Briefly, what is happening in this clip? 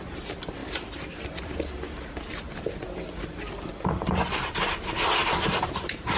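Hands rolling brioche dough into balls and handling the parchment paper lining a loaf tin.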